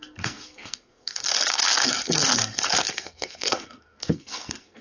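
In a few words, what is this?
foil wrapper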